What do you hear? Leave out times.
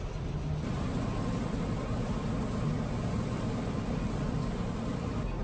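Gleaner F2 combine running while harvesting corn, heard from inside the cab as a steady, loud mechanical drone of engine and threshing machinery.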